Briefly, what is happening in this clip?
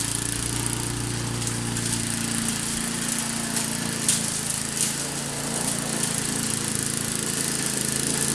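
Walk-behind gasoline lawn mower engine running, its pitch dipping briefly a few times as it labours through tall ragweed.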